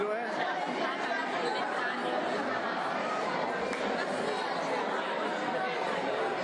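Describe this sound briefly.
Crowd chatter in a large hall: many voices talking over one another in a steady, continuous babble.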